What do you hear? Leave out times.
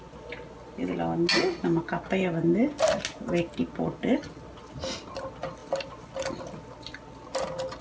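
Diced cassava tipped from a bowl into a saucepan of water, the pieces dropping in with a run of small irregular splashes and plops.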